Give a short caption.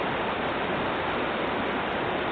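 Steady, loud rushing of water, an even noise that does not change.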